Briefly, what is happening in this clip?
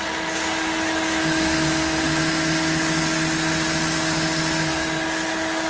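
Industrial overlock sewing machine running at high speed while closing a sock toe: a steady motor whir and hum.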